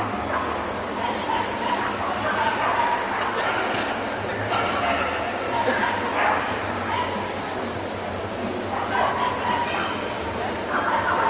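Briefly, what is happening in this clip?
Dogs barking and yipping here and there over steady crowd chatter, a continuous busy din.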